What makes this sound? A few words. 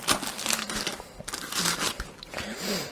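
packaging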